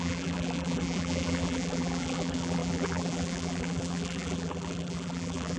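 Steady wind buffeting the camera microphone, a low flickering rumble with a few faint clicks.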